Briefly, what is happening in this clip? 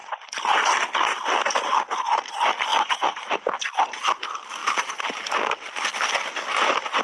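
Shaved ice coated in matcha powder crunched between the teeth in big mouthfuls, close to the microphone: a dense, continuous run of crackling crunches.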